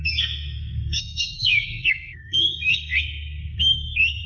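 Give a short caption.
Cucak ijo (green leafbird) singing non-stop: one phrase after another of quick, descending whistled chirps, with only brief pauses.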